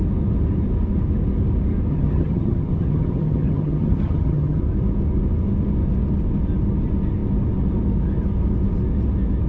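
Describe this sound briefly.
Airbus A320neo cabin noise at a window seat: the engines run at low, steady power while the airliner rolls slowly on the ground. The rumble is steady, with a faint constant hum on top.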